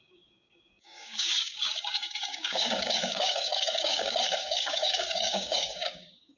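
A wire whisk rapidly beating thick chocolate-banana batter in a glass bowl: a fast, wet clicking of the wires against the glass. It starts about half a second in and stops shortly before the end.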